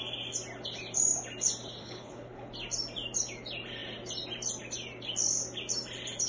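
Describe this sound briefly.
Grey singer (white-rumped seedeater, Serinus leucopygius) singing a quick run of high chirps and trills.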